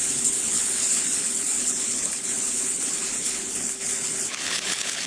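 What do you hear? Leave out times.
Electric arc welding on a round metal pipe: the arc crackles and sizzles steadily and without a break.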